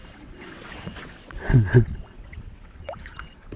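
Largemouth bass thrashing and splashing at the side of a small boat as it is grabbed by the lip, water sloshing against the hull, with a louder double splash about a second in.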